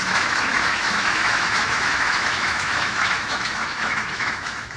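Audience applauding, a steady even clapping that fades out at the very end.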